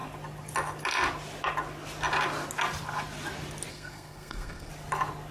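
3D-printed plastic owl figures being handled and set down on the glass Ultrabase print bed: a scattered series of light clicks and taps, the loudest about a second in.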